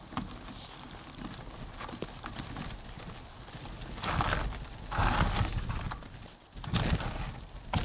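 Mountain bike rolling over a rough, stony trail: tyres crunching and the bike rattling with quick irregular clicks and knocks, over a low rumble, growing louder in uneven surges from about four seconds in.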